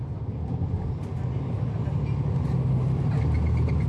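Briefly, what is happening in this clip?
Cummins ISL9 diesel engine of a 2011 NABI 40-SFW transit bus, heard from on board, running with a deep rumble that grows steadily louder as the bus pulls away.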